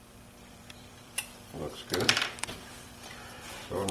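Hand tools handled on a tabletop: a pencil set down and a carving knife picked up. A sharp click about one and a half seconds in, then a short cluster of knocks and rustling around two seconds, over faint room hum.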